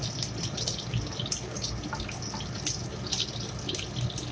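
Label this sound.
frying pan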